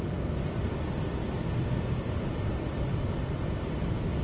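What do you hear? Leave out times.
Steady road and engine rumble of a moving car, heard from inside the cabin.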